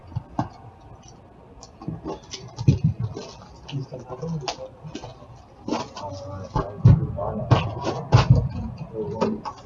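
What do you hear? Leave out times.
Hands opening a sealed box of hockey cards: cardboard scraping and tearing and plastic wrap and foil packs crinkling.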